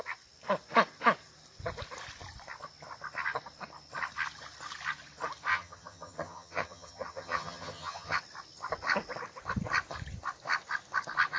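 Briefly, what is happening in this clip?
A flock of young Pekin ducks and Danish geese calling as they swim, a quick stream of short quacks and honks.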